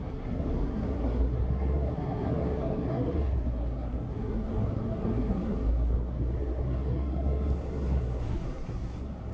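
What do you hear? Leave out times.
MAN Lion's City 12C city bus running, its diesel engine and Voith automatic gearbox giving a steady low hum.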